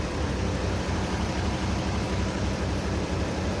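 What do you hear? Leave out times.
Mitsubishi Fuso 8DC11 V8 diesel engine running steadily under test, an engine whose right-bank head gasket is leaking compression into the cooling water.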